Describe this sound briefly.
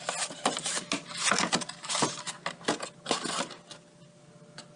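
Black cardstock being folded and pressed together by hand as the box panels are stuck onto double-sided tape: irregular bursts of rustling, crackling and light taps with quiet gaps between.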